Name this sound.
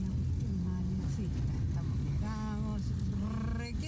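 censor bleep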